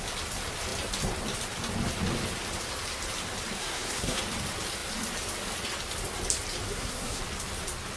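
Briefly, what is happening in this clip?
Thunderstorm: steady rain with scattered drop ticks, and two long rolls of thunder.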